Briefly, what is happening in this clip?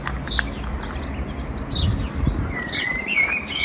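Songbirds singing and chirping, with two longer warbling phrases among short chirps, over a steady low rumble.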